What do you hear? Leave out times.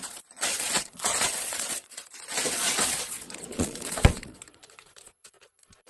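Rummaging in a refrigerator: plastic bags rustling and crinkling among clicks and knocks of containers and a drawer.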